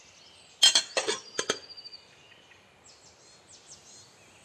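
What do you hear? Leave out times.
Small birds chirping over and over in the background while food is handled in a glass bowl.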